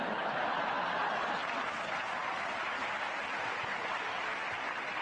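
Studio audience applauding, breaking out suddenly in response to a joke and keeping up a steady clatter of clapping.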